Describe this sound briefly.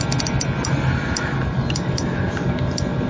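Spinning reel clicking in irregular ticks while a hooked catfish is being played on a bent rod.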